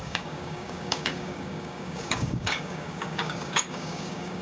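Metal clicks and taps, about half a dozen sharp ones with a dull thump midway, as a metal workpiece is set on parallels in a machine vise and the vise handle is worked to clamp it. A steady low hum runs underneath.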